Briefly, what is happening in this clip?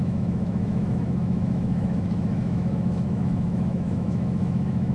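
JR Hokkaido KiHa 40 diesel railcar's engine idling steadily while the car stands stopped.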